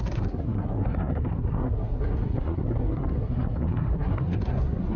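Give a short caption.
Wind rushing and buffeting on the microphone at the window of a moving train, over the steady low rumble of the train running on the rails.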